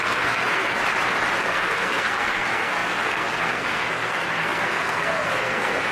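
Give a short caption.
Crowd applauding and cheering steadily, celebrating the Falcon 9 stage separation that has just been called out.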